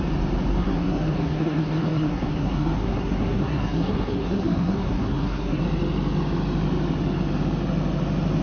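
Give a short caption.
JCB backhoe loader's diesel engine running steadily close by.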